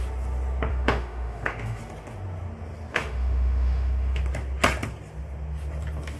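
A few sharp clicks and taps over a low handling rumble, as oil pastels and the paper are handled on a tabletop. The loudest click comes about four and a half seconds in.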